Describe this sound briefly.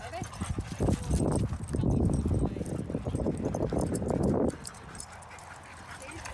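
Dogs barking in bursts as they play, mixed with people's voices.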